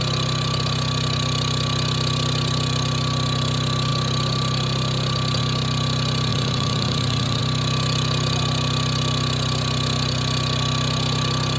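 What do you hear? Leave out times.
Engine idling steadily: a constant hum with a thin, steady high whine over it.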